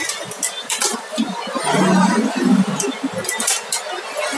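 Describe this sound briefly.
Scattered small clicks and taps as the circuit-board strip and its connectors are handled and pulled off the edge of an LCD TV panel.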